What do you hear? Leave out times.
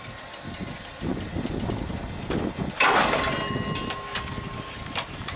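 Steel fittings of a freight wagon and its narrow-gauge transporter clanging.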